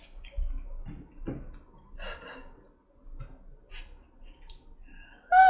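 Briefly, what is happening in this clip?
A woman laughing quietly under her breath: breathy exhales and small laughs.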